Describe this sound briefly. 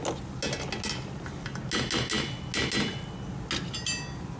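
Metal tongs clinking and scraping against a metal pot and silver pooja items as they are lifted out of hot water, in irregular clusters of sharp clinks, a few ringing briefly.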